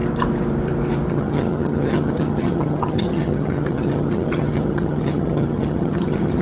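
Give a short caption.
A person chewing a mouthful of food: faint, scattered wet clicks and smacks, over a steady low hum.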